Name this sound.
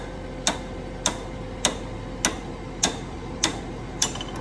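clicking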